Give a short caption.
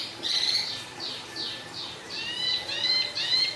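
A caged wambi, a small brown songbird, singing long rolling runs of quick, sharp repeated notes, phrase after phrase.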